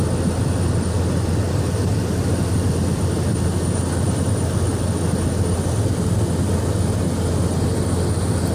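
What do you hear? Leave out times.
Seaplane's propeller engine running steadily in flight, a constant low drone heard from inside the cabin.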